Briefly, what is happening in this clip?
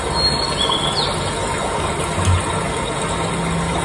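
Steady background hum and hiss.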